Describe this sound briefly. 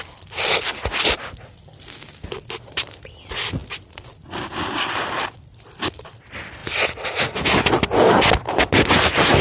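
Handling noise from a phone held close.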